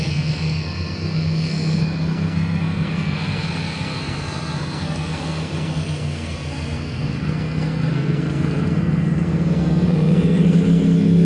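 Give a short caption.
A slow line of vehicles driving past, semi-truck tractors and pickup trucks among them, engines running low and steady.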